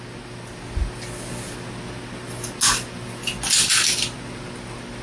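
Hand pop-rivet tool being picked up and handled, making metallic clicks: a soft low thump about a second in, a single sharp click near three seconds, then a quick run of clicks and clatter around four seconds.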